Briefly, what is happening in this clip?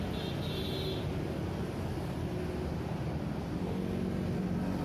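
Dense city road traffic: a steady stream of motor scooters and cars passing close by, their small engines running and tyres rolling on asphalt.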